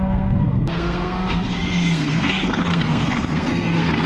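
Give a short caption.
Rally cars driven flat out on a tarmac special stage. The engine note climbs and drops back again and again as the driver shifts up through the gears, with short lifts off the throttle in between.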